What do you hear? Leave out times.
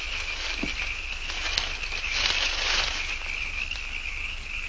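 Steady night-time chorus of crickets chirping over a constant low hum.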